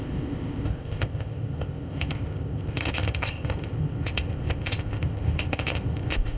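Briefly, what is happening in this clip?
Two metal forks shredding boiled chicken breast in a bowl: faint scattered clicks and scrapes of metal against the bowl, busier in the later part.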